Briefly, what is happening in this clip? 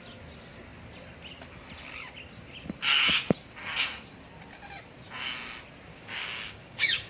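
Rose-ringed parakeets calling.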